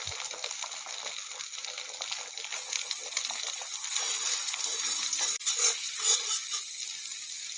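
Beaten eggs sizzling in hot oil in a kadai (wok), stirred and broken up into scrambled egg with a flat metal spatula, with a few scrapes of the spatula on the pan.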